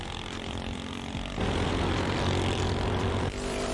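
Engine of a motorized wheelie-bin racer running as it drives down a drag strip. There is a steady engine note, with a louder, rougher stretch from about one and a half seconds in until shortly before the end.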